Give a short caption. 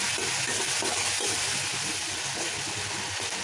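Watered-down spice paste (masala) sizzling in a black karahi while a spatula scrapes and taps through it, frying the masala down.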